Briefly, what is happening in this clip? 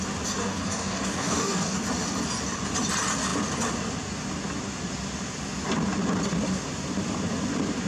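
Kobelco SK200 hydraulic excavator's diesel engine running as it works in a river, over the rush of shallow fast water, with a few sharp clacks of stones knocked by the bucket.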